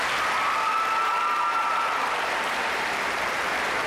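Crowd applauding: dense, steady clapping from an audience.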